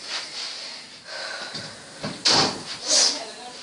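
A door banging shut once, loudly, about two and a half seconds in, amid faint voices and movement in the room.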